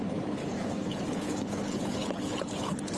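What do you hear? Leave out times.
Purified water pouring from a plastic jerrycan into the fill funnel of a laser welder's water chiller: a steady rush of falling water with a low steady tone running through it and a few light ticks.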